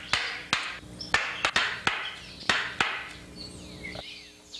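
Practice swords striking together: about ten sharp knocks in quick, irregular runs over the first three seconds, then they stop. Birds chirp behind.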